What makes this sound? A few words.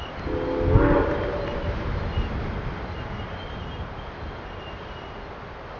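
train whistle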